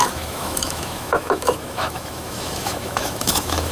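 Scattered light clicks of chopsticks against plates and bowls as pieces of braised short rib are picked up, with a little biting and chewing.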